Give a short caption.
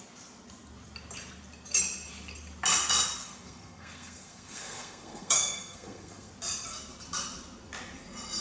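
Metal spoons clinking and scraping against ceramic plates and bowls during a meal.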